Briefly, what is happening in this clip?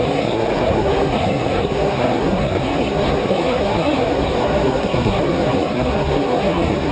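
A flying wing's motor and propeller running steadily in cruise, mixed with rushing wind noise, heard from a camera on board the aircraft.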